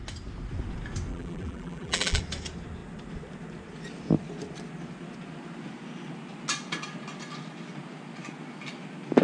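A small dog scrabbling about on a tile floor, its claws giving scattered clicks and scuffs over a steady background hum, with a louder flurry of knocks and scuffles near the end.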